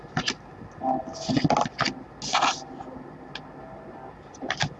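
2015 Gypsy Queen baseball cards being flipped through by hand: faint, scattered light clicks and a few short sliding swishes as cards are slid off the stack one by one.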